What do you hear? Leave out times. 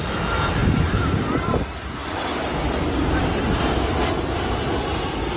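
Jet engines of a Boeing 767 freighter on final approach, a steady rushing drone overhead.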